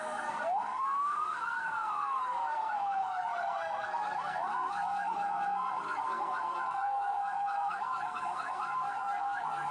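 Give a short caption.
Several emergency-vehicle sirens sounding together.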